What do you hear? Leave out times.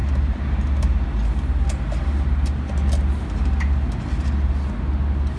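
Hands handling and routing electrical wire through a car's engine bay.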